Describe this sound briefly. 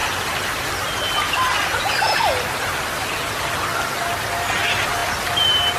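Birds calling over a steady background hiss.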